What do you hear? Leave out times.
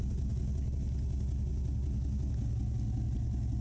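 A 2001 Dodge Ram 1500's 318 (5.2-litre) V8 idling through straight pipes, loud and steady at the exhaust tip.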